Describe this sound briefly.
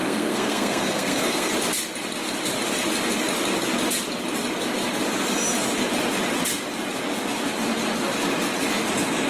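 Crossley Brothers stationary gas engine running with its flywheels turning.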